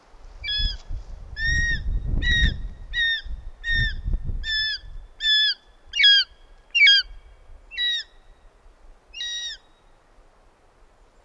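Juvenile short-toed snake eagle screaming from the nest: a run of about eleven short, high, clear notes, each ending in a downward flick, coming less than a second apart, then spacing out and stopping near the end. These are the young eagle's begging calls for food. A low rumble sits underneath in the first half.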